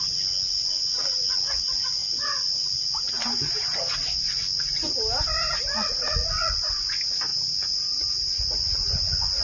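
Chickens clucking, with a rooster crowing about four and a half seconds in, over a steady high-pitched insect drone.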